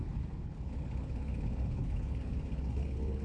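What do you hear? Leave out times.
Car engine running with a slowly rising pitch.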